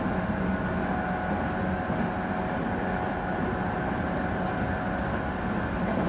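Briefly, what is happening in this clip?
JR Central 211 series 5000 subseries electric train running, heard from inside a passenger car: a steady loud rumble of wheels and running gear.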